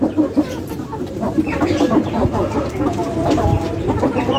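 A flock of Rhode Island Red chickens clucking, with many short calls overlapping irregularly as the birds gather at a dish of mealworms.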